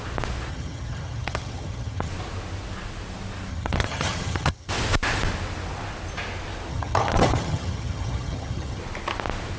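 Metal tweezers and a dissecting needle clicking and tapping against a glass microscope slide and a plastic tray: a series of separate sharp clicks, bunched together around the middle, with the loudest knock about seven seconds in as the tools are set down.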